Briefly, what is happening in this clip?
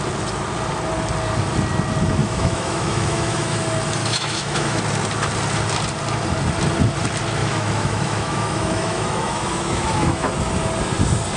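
Liebherr R 926 crawler excavator's diesel engine and hydraulics running under load, with a steady whine.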